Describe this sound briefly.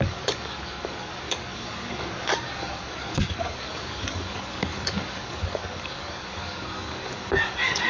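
Close-up eating sounds of children slurping and chewing spaghetti: a string of sharp, irregular mouth clicks, smacks and fork taps.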